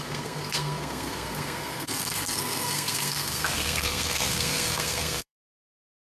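Flour-coated chicken pieces deep-frying in hot oil, a steady sizzling hiss, with one sharp click about half a second in. The sound cuts off abruptly to dead silence for the last second and a half.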